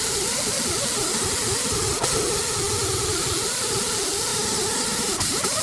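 Handheld die grinder with an abrasive wheel buffing the rubber of an 11.00-20 truck tyre sidewall around a tear, to prepare it for a patch. It runs steadily, its whine wavering in pitch as the wheel is pressed against the rubber.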